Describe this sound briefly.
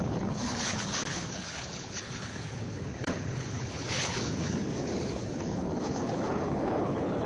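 Rushing wind noise on the microphone of a camera moving fast down a snow slope, mixed with the scraping of snowboards on the snow.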